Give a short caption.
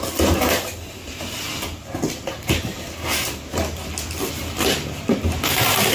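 Scissors cutting the packing tape and cardboard flaps of a carton, making irregular crackling snips, scrapes and cardboard rustles.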